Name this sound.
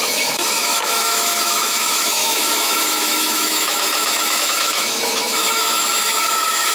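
woodworking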